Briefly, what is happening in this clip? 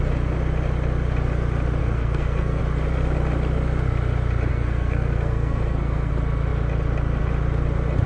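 Motorbike being ridden on an unpaved, sandy road, its engine running at a steady low rumble.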